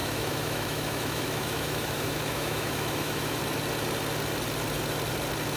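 A Lexus LS 430's 4.3-litre V8 idling steadily and smoothly, heard from just above the open engine bay.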